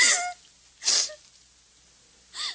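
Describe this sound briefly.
A young woman sobbing.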